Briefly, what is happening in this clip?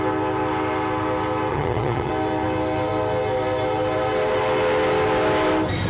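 Metro-North P32AC-DM diesel locomotive sounding its horn in three long blasts.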